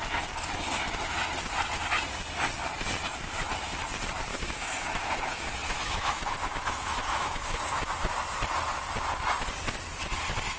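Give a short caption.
Pressure washer jet hissing steadily as it blasts a rear drum brake's backing plate, brake shoes and hub, with water spattering off the metal.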